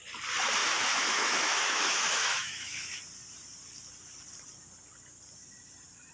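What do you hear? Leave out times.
Sea waves washing up the shore.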